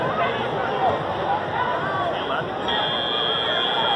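Crowd chatter and voices in a large hall. About three seconds in, a loud steady high-pitched buzzer starts and holds: the end-of-match buzzer of a robot competition.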